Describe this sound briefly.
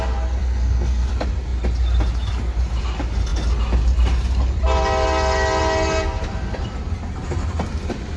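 Freight train of tank cars and covered hoppers rolling past with a steady low rumble and wheel clatter.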